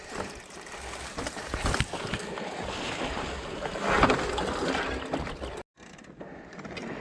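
Wind rushing over the microphone, with the rattles and knocks of a mountain bike riding over rough, rocky trail. The sound cuts out briefly about five and a half seconds in.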